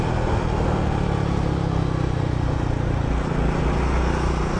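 Triumph Speed 400's single-cylinder engine running steadily as the motorcycle cruises along a highway. The sound cuts off suddenly near the end.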